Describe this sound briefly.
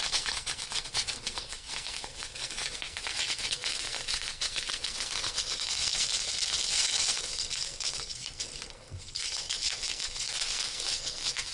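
Crinkling of packaging material.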